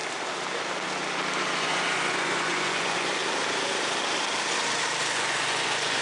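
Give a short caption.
Light rain pattering steadily on wet pavement and stall canopies, with a few sharp drips.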